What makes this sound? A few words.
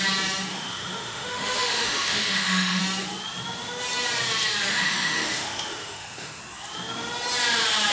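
machine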